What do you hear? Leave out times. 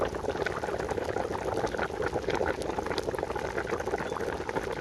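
A large pot of Cambodian fish stew (koh trei) boiling hard over a wood fire, a dense steady bubbling.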